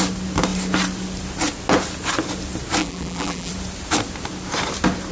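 Hand pressing and squishing cloud slime, giving irregular soft crackles and sticky pops, the sharpest one just under two seconds in.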